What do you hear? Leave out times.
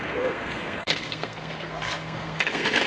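Rushing floodwater and wind noise on the microphone.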